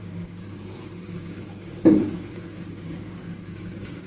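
A single short knock about two seconds in, over a low steady hum.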